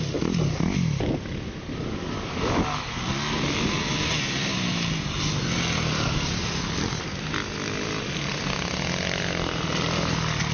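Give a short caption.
Motocross dirt bike engines revving hard and easing off as bikes race past on a dirt track. The pitch rises and falls repeatedly, and one engine's note gives way to the next as riders follow one another.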